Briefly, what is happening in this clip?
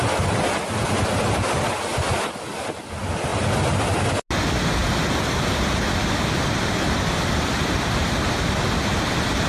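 Large waterfall's rushing water with wind buffeting the microphone.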